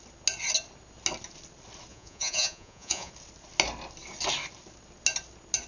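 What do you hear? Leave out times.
Metal spoon stirring a moist, oil-dressed couscous salad in a glass jug.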